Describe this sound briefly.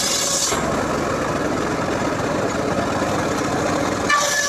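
Homemade circular saw bench ripping a log lengthwise into planks, its large blade rasping loudly through the wood. The cut comes in several long passes, and the high rasp eases in the short gaps between them while the blade keeps spinning.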